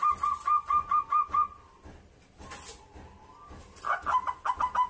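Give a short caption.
Zebra dove (perkutut) cooing: a quick run of about ten short, clipped notes.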